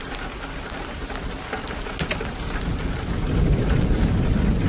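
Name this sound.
rain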